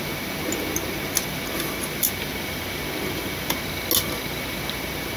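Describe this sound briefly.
Tweezers and small metal parts of a camera leaf shutter mechanism giving off scattered faint, sharp clicks and ticks against near silence, about six in all.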